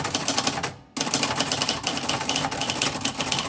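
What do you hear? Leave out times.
Fast typing on a 1975 Royal Custom III manual portable typewriter: a dense run of key and typebar clacks, broken by a few short pauses.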